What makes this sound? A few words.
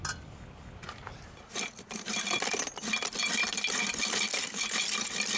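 charcoal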